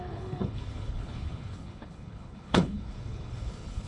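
A vehicle door slamming shut once, sharply, about two and three-quarter seconds in, over a steady low outdoor rumble. A brief low tone sounds just at the start.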